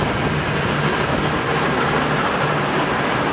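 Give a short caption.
V/Line VLocity diesel multiple unit running into the platform.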